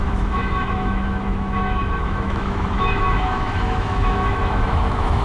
Leuschnerdamm, Berlin, Deutschland - engelbecken 6 oclock ringing
It is the 6 o'clock ringing at the Engelbecken in Kreuzberg .
The large open space is lovely to hear, and the St Michael church's ringing makes the whole site swing.